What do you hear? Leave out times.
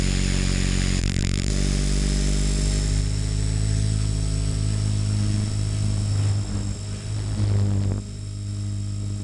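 Electric 450-size RC helicopter's motor and rotors running: a high whine over a steady rotor hum, creeping up in pitch as the head spools up while it sits on the ground.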